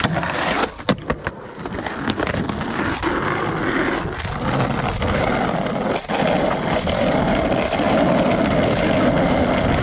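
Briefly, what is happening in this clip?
Skateboard wheels rolling on pavement, with the sharp clacks of the board popping and landing. The rolling cuts off suddenly several times as one clip gives way to the next.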